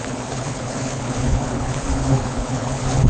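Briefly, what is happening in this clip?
Giant honey bees (Apis dorsata) buzzing around their open comb: a steady swarm hum.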